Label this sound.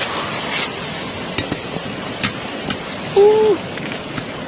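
blade tapping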